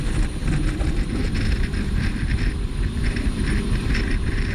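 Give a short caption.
Jet boat running on the river: a loud, steady rush of engine and water noise with no break.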